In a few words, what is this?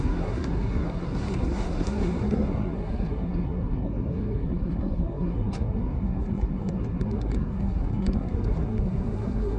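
ship engine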